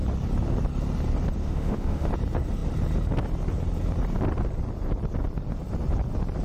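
Wind rushing over the microphone while riding a motorcycle at highway speed, a steady loud rumble with the bike's engine and road noise underneath.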